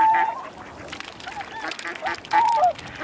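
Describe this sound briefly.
Swans calling.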